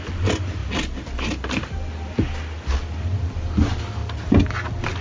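Scissors snipping through fabric on a paper-covered table: a run of short, crisp snips, quicker at first and then more spaced out, with one louder knock a little before the end. A low steady hum sits underneath.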